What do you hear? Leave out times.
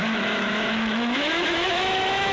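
Nitro engine of an RC monster truck (Kyosho Mad Force Kruiser) revving hard.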